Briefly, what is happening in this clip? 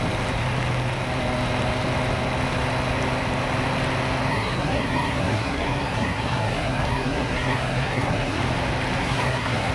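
Motorcycle engine running at highway speed under a heavy rush of wind.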